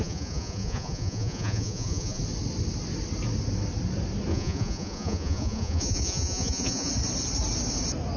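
Cicadas singing in a steady, high-pitched buzz. It grows louder for about two seconds past the middle, then cuts back to a softer, pulsing chirr.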